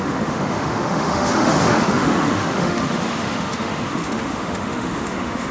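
Outdoor city street ambience: a steady hiss of traffic noise that swells and fades about one and a half seconds in, with faint ticks.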